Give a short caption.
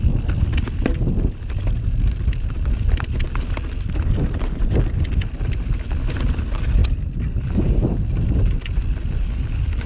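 Mountain bike riding down a dirt trail: tyres rolling on dirt and the bike rattling over bumps, with scattered clicks over a steady low rumble.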